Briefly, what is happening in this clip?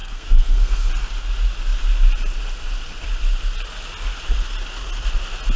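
Steady rushing of water from a river cascade.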